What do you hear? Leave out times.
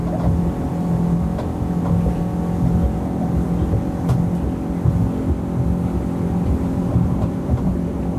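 Mercury 150 Pro XS outboard motor at full throttle, driving a four-blade Revolution 4 stainless steel propeller on a speedboat.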